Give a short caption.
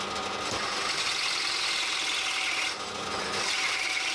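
Benchtop drill press motor running with a steady hum.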